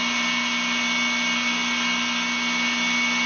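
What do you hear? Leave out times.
California Air Tools 30020DCAD 2-hp oil-free air compressor switched on, starting at once and running with a steady hum and an even low pulsing while it fills its tank.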